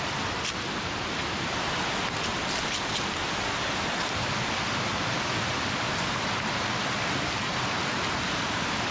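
Loud, steady rush of a waterfall cascading over rock, with a few faint clicks about a half and two and a half seconds in.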